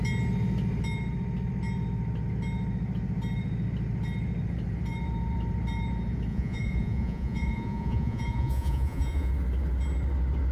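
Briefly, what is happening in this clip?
Diesel engines of two GE C44EMi locomotives running as they pass close by at slow speed.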